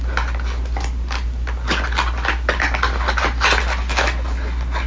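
Small cardboard product box being opened and handled: a string of irregular light clicks, taps and rustles of packaging, over a steady low hum.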